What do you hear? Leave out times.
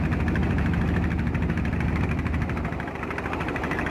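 Small tour boat's engine running steadily under way.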